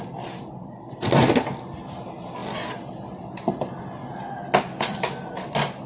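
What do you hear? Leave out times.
Supplies being handled and set down.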